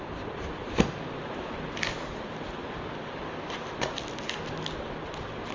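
Cardboard shipping box being torn open by hand: a sharp crack about half a second in, then scattered ticks and crinkles of card and packing, over a steady hiss.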